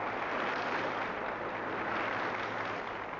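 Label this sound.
audience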